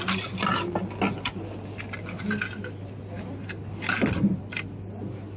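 Light plastic clicks and taps of hamster water bottles being handled, several short knocks, the loudest a little past three and a half seconds in.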